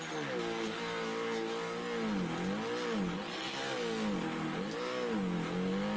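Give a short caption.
Sterwins 2500 W electric garden shredder chewing branches, its motor pitch sagging and recovering again and again as each branch loads the cutting disc.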